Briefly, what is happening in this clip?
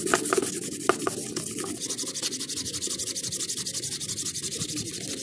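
Sandpaper rubbed by hand, back and forth, over the plastic mid-frame and back cover of an Advan phone. It makes a steady scratchy hiss, broken by a few brief pauses.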